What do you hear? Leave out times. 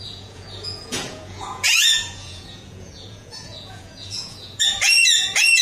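Alexandrine parakeets screeching loudly and harshly.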